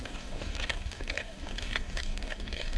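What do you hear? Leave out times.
Underwater sound picked up by a camera below the surface on a coral reef: a steady wash of water noise with scattered crackling clicks.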